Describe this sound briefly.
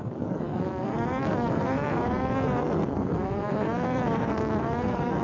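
Parrot Disco drone's electric propeller motor whining in flight, its pitch wavering up and down with the throttle, over a steady rush of air.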